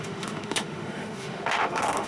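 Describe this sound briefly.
Plastic shipping mailer being handled and torn open: several short crackling rips.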